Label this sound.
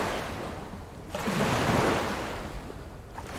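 lake waves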